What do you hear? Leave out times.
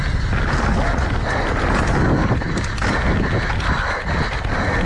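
Mountain bike riding fast over a rough dirt trail: wind rushing over the camera microphone, with tyres crunching and the bike rattling and knocking over rocks and roots.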